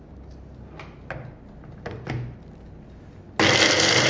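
A few plastic knocks as the motor-head lid of an electric mini chopper is fitted onto its bowl, then, about three and a half seconds in, the chopper's motor starts with a loud, steady whir as its blade chops roasted peanuts with red chillies and garlic.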